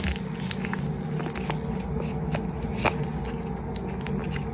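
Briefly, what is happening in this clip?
Soft, scattered wet clicks and smacks from a two-week-old pug puppy's mouth, licking and mouthing close to the microphone, over a faint steady low hum.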